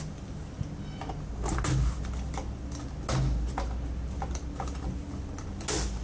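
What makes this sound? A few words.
laptop cover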